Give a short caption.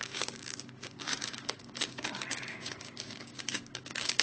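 A foil trading-card pack wrapper crinkling and tearing as it is opened by hand, heard as faint scattered crackles.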